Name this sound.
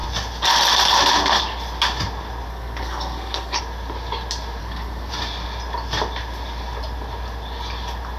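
plastic wrapper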